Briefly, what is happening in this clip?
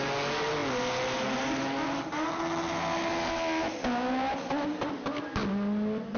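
Drag-racing import cars on slicks: high-revving race engines climbing and dropping in pitch through launches and gear changes, with a burnout's tyre squeal, the sound jumping abruptly from one car's run to another's a few times.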